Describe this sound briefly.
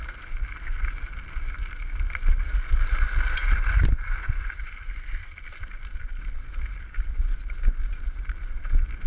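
Wind buffeting the camera microphone on a fast mountain-bike descent, a loud steady rumble, with the rattle of the bike and the noise of its tyres over a rough dirt and gravel trail.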